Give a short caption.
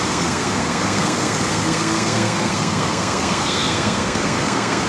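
Steady rush of road traffic, a continuous blend of passing cars.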